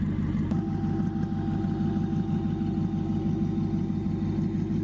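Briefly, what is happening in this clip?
Turbocharged Lincoln Town Car's V8 running steadily at idle.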